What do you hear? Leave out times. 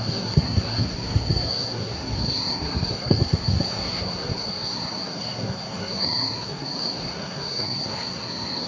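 Steady chorus of insects, a continuous high-pitched trill.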